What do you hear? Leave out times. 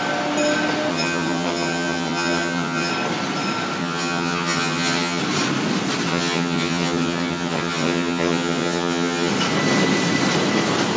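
A center-cab switcher locomotive pulling a string of flatcars slowly past: a steady rumble of the wheels with repeated clicking over the rail joints.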